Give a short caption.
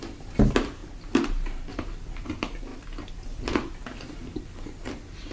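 A person chewing a mouthful of almonds and white chocolate buttons.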